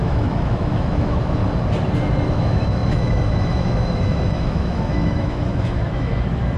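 Disneyland Mark VII monorail train running past on its elevated concrete beam: a steady rumble of rubber tyres and electric drive, with a thin high whine in the middle of the pass and a few sharp ticks.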